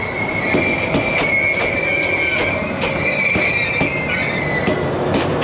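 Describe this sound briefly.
Local electric train rolling slowly past, its wheels clacking irregularly over rail joints and points.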